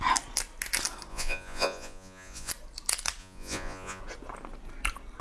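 Crab shell cracking and crunching as a crab is broken apart by hand and bitten: quick, irregular snaps.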